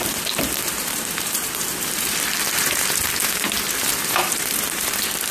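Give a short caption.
Vegetable lumpia frying in hot oil in a skillet: a steady sizzling hiss, with a few sharper pops and clicks scattered through it.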